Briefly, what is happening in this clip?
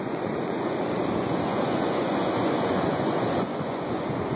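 Steady rushing of wind and surf on an open beach.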